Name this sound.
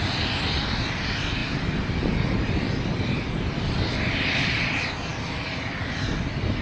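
aircraft engine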